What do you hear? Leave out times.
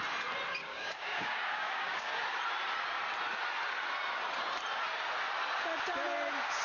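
An arena crowd of spectators shouting and calling out through a badminton rally. Sharp clicks of rackets striking the shuttlecock come at irregular intervals.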